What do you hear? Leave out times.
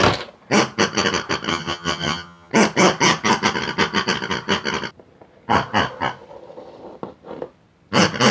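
Pig-like oinking and squealing noises for the toy pigs, short bursts coming one after another.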